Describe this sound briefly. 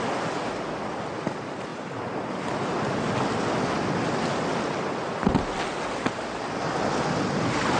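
Sea surf breaking and washing up a sandy beach, the waves swelling and falling back.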